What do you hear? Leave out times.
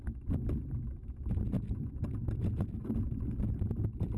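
Mountain bike riding fast over a rocky, rooty dirt trail: continuous rumbling wind buffeting on the action camera's microphone with frequent knocks and rattles as the bike clatters over rocks and roots.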